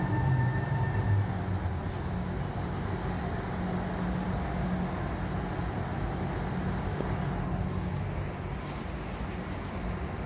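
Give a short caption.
Kawasaki Heavy Industries C151 MRT train pulling into the station, its motor whine falling in pitch as it brakes to a stop over a steady rumble.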